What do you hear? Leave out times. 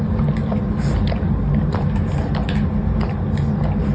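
A cat grooming itself, licking and nibbling at its fur: faint, irregular small clicks and smacks over a steady low hum.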